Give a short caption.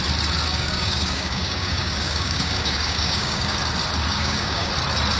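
Ford SVT Lightning pickup's supercharged 5.4-litre V8 idling steadily, with no revving.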